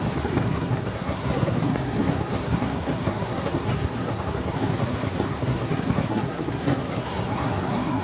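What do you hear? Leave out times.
Yamaha 40 hp outboard motor running steadily at speed, pushing a speedboat heavily loaded with cargo, with wind and water rushing past.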